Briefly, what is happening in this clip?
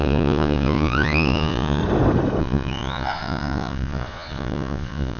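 Arrma Granite 4x4 Mega RC truck's brushless motor whining as it drives over concrete.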